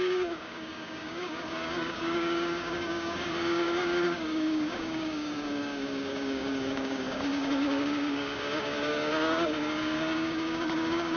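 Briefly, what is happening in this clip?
On-board sound of a superbike racing at full speed, the engine note steady and high.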